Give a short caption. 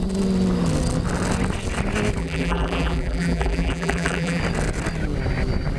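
FPV quadcopter's electric motors and propellers heard from the camera on board, a steady buzzing hum whose pitch wavers up and down as the throttle changes, with wind rushing over the microphone.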